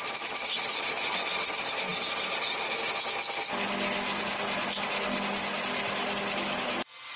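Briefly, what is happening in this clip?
Fast back-and-forth hand sanding of a steel sword blade with 120-grit sandpaper wrapped on a stick.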